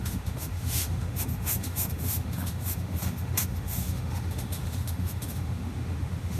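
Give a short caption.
Mechanical pencil scratching on paper in many short, irregular strokes, over a steady low hum.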